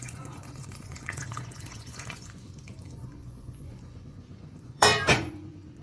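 Melted ghee poured into cake batter in a plastic bowl: a faint liquid trickle and splash. One short, louder sound cuts in about five seconds in.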